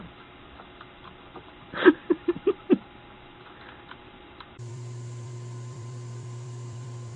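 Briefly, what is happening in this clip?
Computer keyboard keys clicking in scattered taps.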